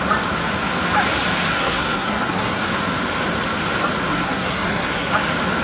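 Steady rush of a river current carrying slush ice and ice floes, with a few faint short ticks.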